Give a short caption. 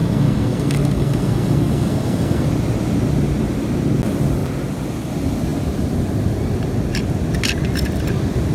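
Steady low rumble of surf and wind on the microphone.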